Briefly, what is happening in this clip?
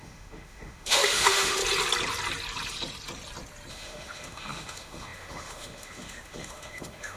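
Water poured off boiled eggs from a tilted aluminium pot.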